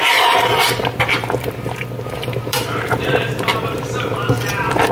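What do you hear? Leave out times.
A metal spoon stirring and scraping through a pot of boiling stew peas in a stainless steel pot, with many small clinks against the pot over a steady low hum.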